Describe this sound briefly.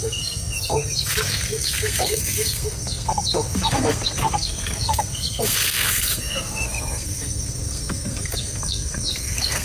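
Farmyard poultry clucking and calling.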